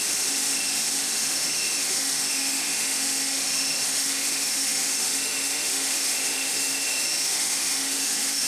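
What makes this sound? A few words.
CNC machining center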